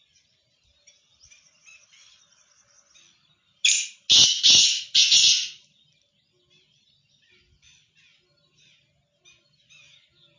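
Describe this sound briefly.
Caged black francolin (kala teetar) calling.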